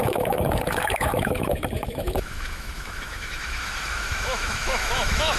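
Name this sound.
water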